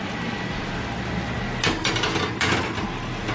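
Metal oven rack pulled out, then a glass baking dish set down and slid onto it: a few sharp clinks and knocks of glass on the wire rack, the loudest about one and a half seconds in.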